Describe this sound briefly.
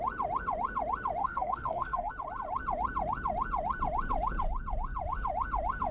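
Ambulance siren in a rapid yelp, rising and falling in pitch over and over without a break, the warning of an emergency run. Low engine and road rumble runs underneath.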